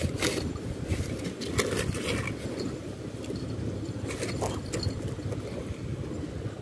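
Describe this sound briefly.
Steady low rumble of wind and water at the shore, with a few light scrapes and clicks from gear or feet shifting on the rocks.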